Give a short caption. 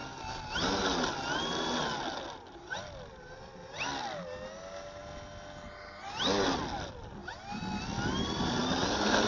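Electric motors and propellers of a small radio-controlled aircraft whining, the pitch rising and falling again and again as the throttle changes.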